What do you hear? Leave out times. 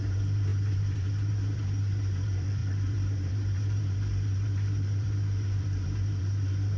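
Dishwasher running, heard from inside the tub.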